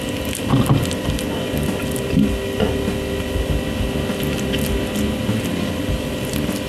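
Spoon pressing soft mashed potato and vegetable filling into a hollowed baked potato skin: quiet squishing and scraping, with two soft knocks, about half a second in and again about two seconds in.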